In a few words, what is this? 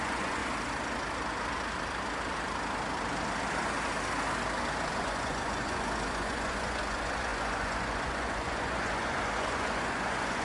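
vehicle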